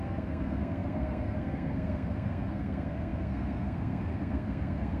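Amtrak Crescent passenger train standing at the platform, giving a steady low rumble and hum from its idling diesel power and the cars' onboard equipment.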